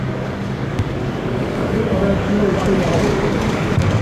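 Open-air football pitch ambience: a steady noisy hum with faint distant shouting from players, ending in a single sharp thump of a football being kicked.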